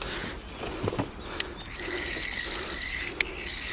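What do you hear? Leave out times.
Water splashing, trickling and dripping as a small boat is rowed, in uneven spells, with a few sharp knocks between them.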